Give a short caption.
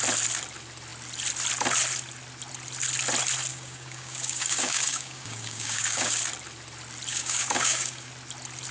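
Ram pump cycling.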